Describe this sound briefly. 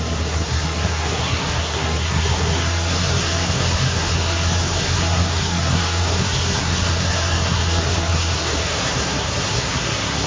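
Single-engine piston airplane's engine and propeller droning steadily, heard in the cabin during the landing approach.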